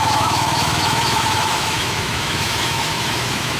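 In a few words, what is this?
engine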